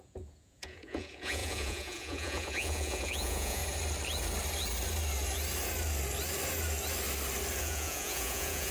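Electric drill with a long drill bit starting about half a second in, then running steadily as the bit cuts through the top of a plastic 55-gallon barrel, with a short high chirp repeating about twice a second.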